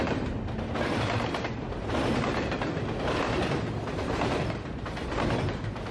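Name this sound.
freight train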